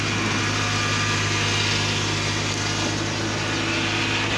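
Kubota DC35 rice combine harvester's diesel engine running at a steady speed, a constant low drone.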